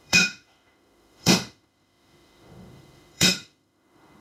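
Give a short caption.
Hammer blows on a steel drift, knocking a ball bearing out of a motorcycle's aluminium crankcase half.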